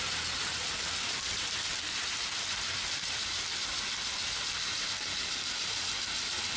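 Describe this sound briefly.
Water spraying from irrigation sprinklers over a groundnut field: a steady hiss.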